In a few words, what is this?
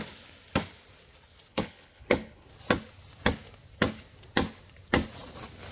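chopping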